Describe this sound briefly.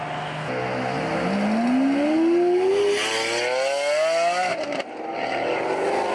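Several performance cars accelerating away one after another, their engines revving and rising and falling in pitch as they pass.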